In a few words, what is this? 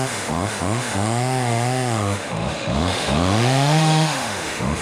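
chainsaw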